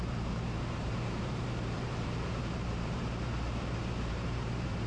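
Single-engine Cessna's piston engine and propeller running with a steady, even drone, heard inside the cabin.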